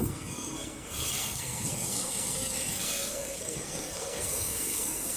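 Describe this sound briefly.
Steady low hum inside a car cabin.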